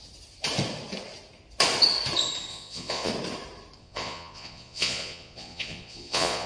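Badminton rackets striking a shuttlecock in a fast rally: about seven sharp strikes roughly a second apart, each echoing in a large hall.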